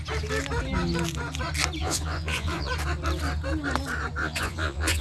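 Flock of chickens clucking, a dense run of short calls with a few longer pitched calls, over a steady low hum.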